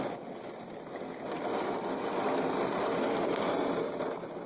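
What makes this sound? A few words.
rain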